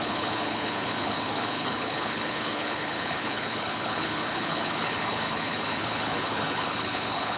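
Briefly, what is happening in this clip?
Helicopter running steadily: a constant high whine over a dense engine and rotor hum, holding the same pitch throughout.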